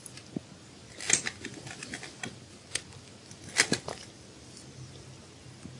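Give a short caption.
Newborn kittens suckling at their mother cat's teats: small wet smacking and clicking sounds.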